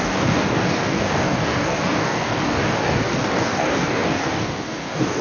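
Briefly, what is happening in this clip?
Floodwater torrent rushing down a street.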